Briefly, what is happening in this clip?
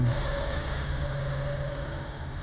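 HobbyKing HK250 electric RC helicopter hovering, a steady whine from its Turnigy brushless motor and spinning rotors.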